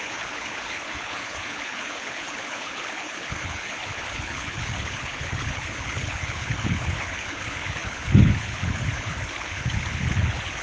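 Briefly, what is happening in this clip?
Shallow stream running and trickling over stones, a steady rushing hiss.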